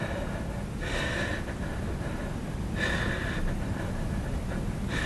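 A man breathing audibly, three breaths about two seconds apart.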